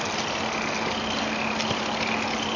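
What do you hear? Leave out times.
K'nex kinetic sculpture's plastic gears turning, driven by a small electric motor.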